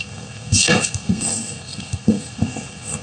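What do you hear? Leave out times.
Graphite pencil scratching faintly on gold metallized card, tracing around the edge of a paper template in short strokes.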